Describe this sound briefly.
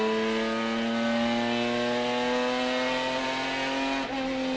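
Ford Capri 3100 RS racing car's naturally aspirated Cosworth V6 at high revs from inside the cockpit.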